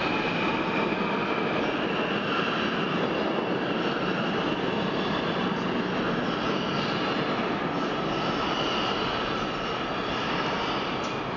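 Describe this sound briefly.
New York City subway R160A train pulling out of the station and running away down the tunnel: a steady rumble of wheels on rail, with high squealing tones over it.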